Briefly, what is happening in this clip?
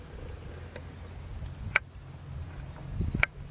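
Low wind rumble on the microphone over open marsh, with a faint steady high chirring of insects.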